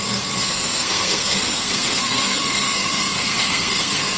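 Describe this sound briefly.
Large band saw ripping a wooden slab lengthwise, a steady hissing rasp of the blade through the wood.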